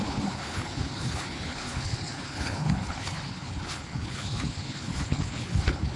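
Outdoor ambience: a low, uneven rumble with scattered soft thumps and short clicks, as from a handheld camera being carried through a forest.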